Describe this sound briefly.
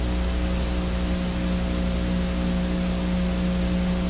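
Steady electrical hum on a blank stretch of videotape: a loud, unchanging low tone with fainter higher tones above it.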